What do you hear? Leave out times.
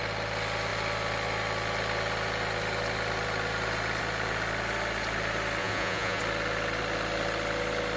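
Engine of an unmanned (autonomous) riding rice transplanter running steadily, a constant low drone.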